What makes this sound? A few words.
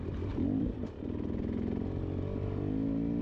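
dirt bike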